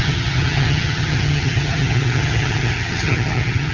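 Wind buffeting a handheld camera's microphone outdoors: a rough, fluttering low rumble.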